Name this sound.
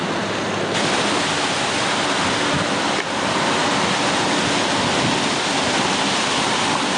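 water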